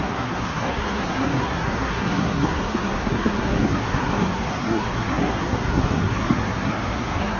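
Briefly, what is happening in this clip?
Norfolk Southern train rolling past.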